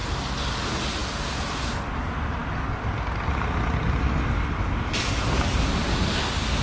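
Jet engines of an Airbus A319 landing and braking: a steady rushing noise over a low rumble.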